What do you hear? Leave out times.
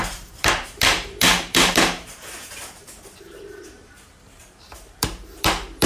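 Hammer tapping wooden dowels into glued holes in the edge of a wooden board.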